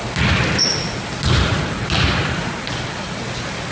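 A basketball bouncing on a hardwood gym floor: three hard, separate bounces in the first two seconds, each echoing in the hall.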